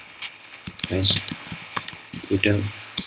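Computer keyboard keys clicking in a few scattered keystrokes as a file path is typed, mixed with short spoken words.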